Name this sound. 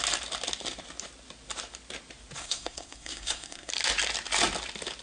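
card pack wrapper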